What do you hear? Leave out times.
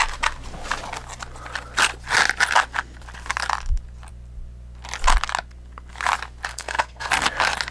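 Cardboard matchbox handled close to the microphone: irregular bursts of rubbing, scratching and crinkling.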